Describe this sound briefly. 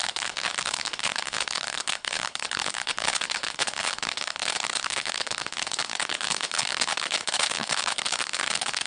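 Liuhua LH1-1-5 ground fountain firework burning: a continuous loud hiss of spraying sparks, full of sharp crackling pops.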